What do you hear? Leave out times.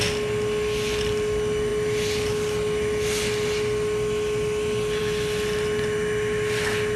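Cordless bee vacuum (Everything Bee Vac) running steadily with a constant one-pitch motor hum while its hose sucks honey bees off a metal grille. Brief louder rushes of noise come now and then as the nozzle takes in bees.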